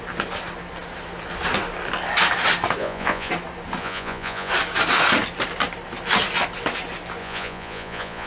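Toy packaging crinkling and tearing as it is pulled apart by hand, in irregular bursts, the loudest about five seconds in.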